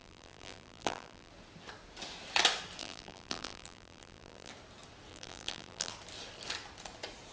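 Paper CD sleeve and cardboard packaging rustling and scraping as a CD is worked out of a cardboard box, with a string of short clicks and taps; the loudest scrape comes about two and a half seconds in.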